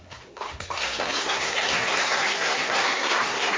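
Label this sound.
applause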